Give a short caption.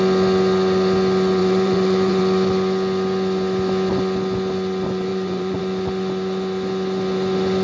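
Outboard motor driving a jon boat at steady cruising speed, with an even engine note.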